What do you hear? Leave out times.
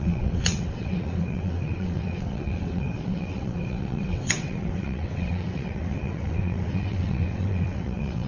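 Corn cob pipe being lit with a lighter and puffed on.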